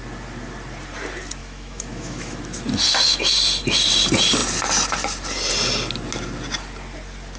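Rustling and a quick run of light clicks and knocks from handling a small wooden jig and its copper-wire rigging, starting about two and a half seconds in and dying away about a second before the end.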